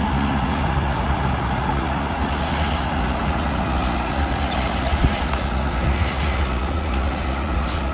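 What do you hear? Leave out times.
A Ford Transit van's engine running at low speed as the van idles and creeps forward.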